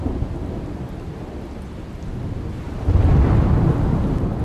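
Thunder rumbling over a steady rain-like hiss, swelling louder about three seconds in.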